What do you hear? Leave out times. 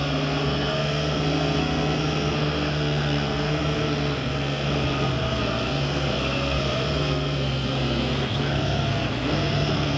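Quadcopter's electric motors and propellers whining steadily, with a slight wavering of pitch.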